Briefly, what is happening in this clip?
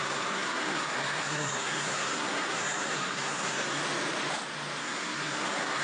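Steady machinery noise from a running packaging line: belt conveyors and their drive motors.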